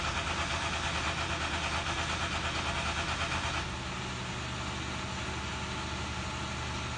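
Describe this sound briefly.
Navistar MaxxForce DT inline-six diesel running steadily at a raised idle of about 1,500 rpm, held there by the scan tool's key-on-engine-running standard test.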